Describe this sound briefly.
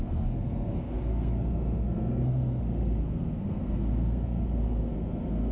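Steady low rumble of a moving bus's engine and road noise, heard from inside the passenger cabin, swelling and easing slightly with the traffic.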